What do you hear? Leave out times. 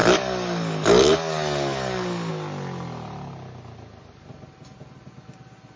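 Yamaha Exciter 135 single-cylinder four-stroke engine, bored to 62 mm and running an FCR 28 carburetor with an AHM exhaust, at a fast idle.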